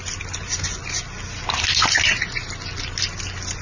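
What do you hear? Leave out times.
Water splashing and dripping in a large stainless steel bowl as a duck and a cat drink from it.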